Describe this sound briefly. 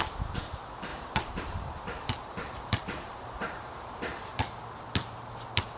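Basketball hitting the hoop and bouncing on the court.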